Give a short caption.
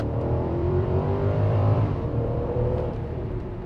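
The 5.0-litre V8 of a 2011 Infiniti FX50S, heard from inside the cabin, pulling hard under acceleration.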